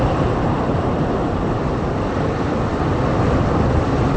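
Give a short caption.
Sea surf breaking and washing over shoreline rocks.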